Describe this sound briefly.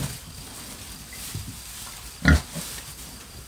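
Pigs, a sow with piglets, giving a few short, scattered grunts while rooting in straw.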